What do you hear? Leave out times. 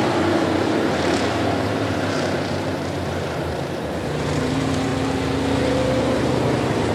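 Limited late model dirt-track race cars' V8 engines heard faintly, their pitch drifting up and down as the field runs slowed under a caution.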